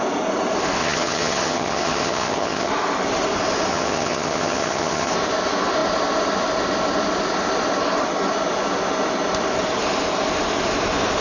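Steady hiss of moving air with a faint hum underneath, getting brighter and slightly louder about a second in.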